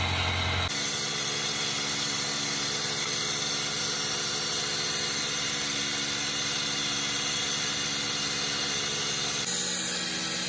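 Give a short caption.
Electric-motor-driven wood lathe running steadily while lacquer is applied to the spinning workpiece: a continuous hum with a high hiss. The tone shifts abruptly several times.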